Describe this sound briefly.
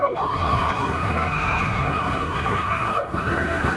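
Riders screaming and whooping on the Big Thunder Mountain Railroad mine-train roller coaster.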